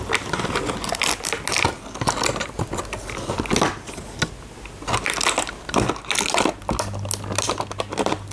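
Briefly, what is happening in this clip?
Cardboard and paper crinkling and rustling in irregular handling noises, with small clicks and taps, as hands work at an opened cardboard advent-calendar door and lift out its contents.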